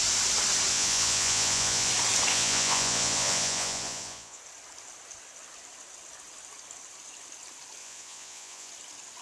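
Waterfall water rushing, loud and steady, with a low steady hum under it. About four and a half seconds in it cuts off abruptly, leaving only a faint steady hiss.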